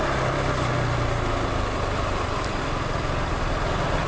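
KTM RC 200's single-cylinder engine running steadily while the motorcycle is ridden slowly, over a continuous hiss of road and air noise.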